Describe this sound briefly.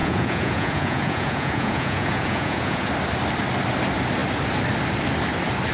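Ornamental fountain channel: rows of water jets spouting and water pouring over a low step, a steady rushing splash.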